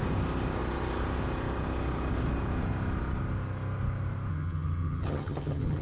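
Side-by-side utility vehicle's engine running as it drives across a field: a steady low rumble with engine hum. It cuts off suddenly about four and a half seconds in, followed by a few knocks.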